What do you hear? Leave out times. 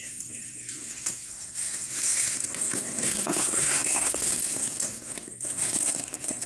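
Dry bamboo leaves and stems rustling and twigs crackling as someone pushes through a dense thicket.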